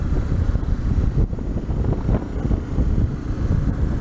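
Honda XRE 300's single-cylinder engine running as the motorcycle is ridden, under wind rushing over the camera microphone.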